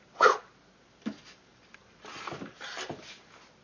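Scattered handling and movement sounds: a short falling squeak about half a second in, a sharp click, some scuffing and rustling, and another click near the end.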